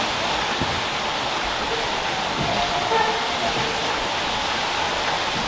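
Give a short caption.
Water rushing and splashing from the turning Great Laxey Wheel, a steady hiss.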